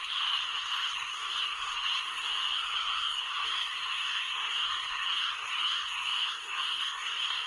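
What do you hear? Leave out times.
Florida swamp frog chorus: a dense, steady chorus of many calling frogs, with a lower call repeating in a regular rhythm underneath.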